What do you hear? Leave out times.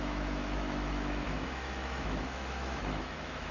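Car-audio subwoofers playing a loud, sustained bass tone in a voice-coil meltdown run, meant to push the coils until they overheat.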